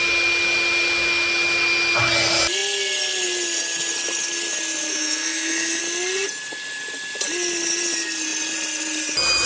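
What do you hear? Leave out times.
Corded DeWalt circular saw cutting a sheet of plywood along a clamped straight-edge guide, with a vacuum drawing dust through a hose on the saw.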